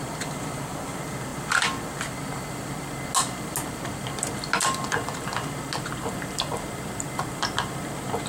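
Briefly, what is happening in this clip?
Dried kombu being pressed down into a glass bowl of liquid to soak.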